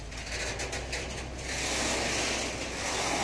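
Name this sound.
freight train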